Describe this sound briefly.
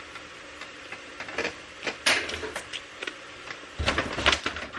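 A large paper shopping bag rustling and crinkling as a hand rummages inside it for packaged groceries, with irregular handling knocks and thumps.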